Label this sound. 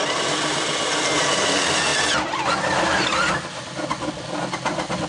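hole saw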